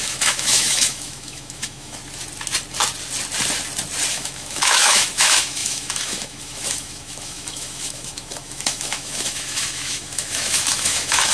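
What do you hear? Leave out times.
Gritty sand-cement block being crushed and crumbled by hand.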